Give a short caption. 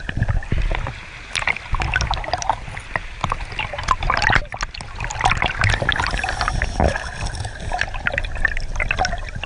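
River water heard underwater: gurgling current and bubbles.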